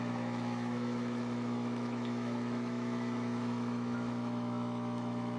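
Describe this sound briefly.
Lahome capsule coffee maker's pump running with a loud, steady hum as it pushes a stream of water through into a mug, a water-only rinse to clean the unit.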